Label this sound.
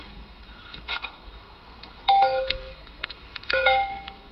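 computer chime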